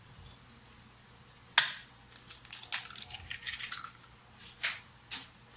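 A raw egg cracked open with one sharp crack about one and a half seconds in, then its shell crackling as it is pulled apart, with a couple of light clicks after.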